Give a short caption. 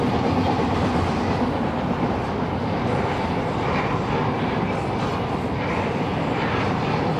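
Double-stack intermodal train's well cars rolling past on steel rails: a steady rolling rumble of wheels on track, with occasional sharper knocks.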